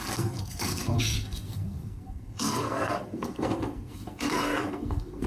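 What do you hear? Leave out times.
A metal spatula scraping and clanking against a kadai while lumps of jaggery are stirred into water.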